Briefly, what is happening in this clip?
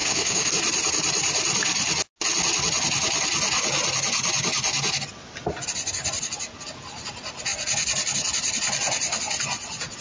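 Graphite pencil scratching faintly on drawing paper in quick back-and-forth shading strokes, stopping briefly now and then as the pencil lifts.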